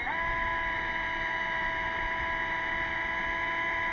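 Black & Decker cordless drill running free with the trigger held, its motor rising in pitch right at the start and then whining steadily at full speed. The sound shows that the new HPB12 replacement battery powers the drill.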